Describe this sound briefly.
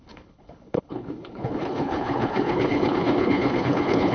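Domestic sewing machine running fast for free-motion embroidery, its needle stitching densely back and forth through hooped fabric under a darning foot to fill in a petal.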